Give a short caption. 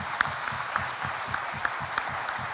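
Audience applauding steadily, with a few louder single claps standing out.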